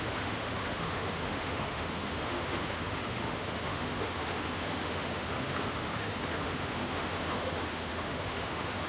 Very Hot weather, Small streams
Zoom H2n MS+XY
Hualien County, Taiwan, 28 August 2014, 09:10